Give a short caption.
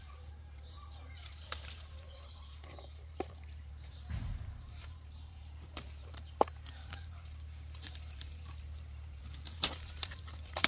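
Farmyard sounds.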